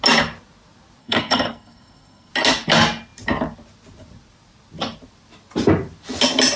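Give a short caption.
Metal hardware clinking and clattering in short irregular bursts as steel nuts, spacers and threaded rod are handled and fitted on a small hand-built press.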